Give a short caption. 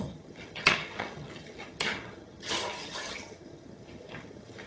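Water poured from a plastic container into a cooking pot on the stove, splashing briefly, with a few sharp knocks and clicks as the container and pot are handled.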